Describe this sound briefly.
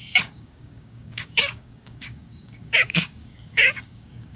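Scottish Fold cat chattering.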